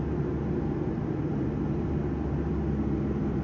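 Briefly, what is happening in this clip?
Steady cabin noise of a Boeing 757-200 in flight, heard inside the cabin beside the wing: a constant engine drone and airflow.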